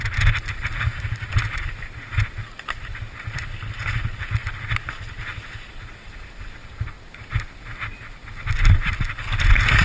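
Mountain bike running down a rocky singletrack: tyres crunching over loose stones, with frequent rattles and knocks from the bike over the rocks, under a steady low rumble of wind on the microphone. A heavier knock comes near the end.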